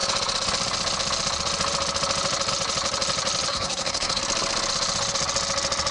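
Single-cylinder engine of a 1910 replica Harley-Davidson motorcycle running steadily, a rapid, even string of firing beats.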